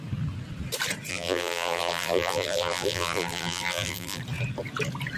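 Water sloshing and splashing as a hand scrubs a muddy plastic toy in a basin of foamy water, starting about a second in with many small crackles and splashes.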